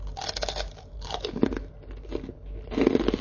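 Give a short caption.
Close-miked chewing and crunching of a Thai rice-noodle salad with raw vegetables.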